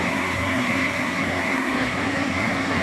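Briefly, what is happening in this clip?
SUZ 500 track-renewal train's engines and machinery running with a steady, loud drone: a constant low hum with a higher steady tone over it.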